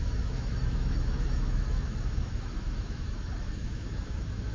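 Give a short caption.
Busy street traffic: a steady low rumble of engines and tyres from passing cars, a city bus and scooters.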